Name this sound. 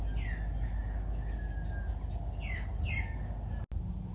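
bird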